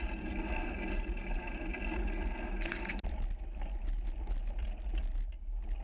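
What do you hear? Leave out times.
A motor vehicle running steadily, with a heavy low rumble and a steady hum.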